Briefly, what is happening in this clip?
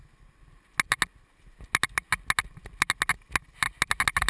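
Mountain bike clattering over a bumpy dirt singletrack: clusters of sharp rattling clicks from the bike over a low rumble of tyres on dirt.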